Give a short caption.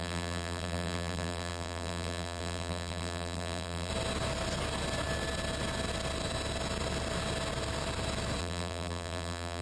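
Helicopter in flight: steady rotor and engine noise with a constant whine over it.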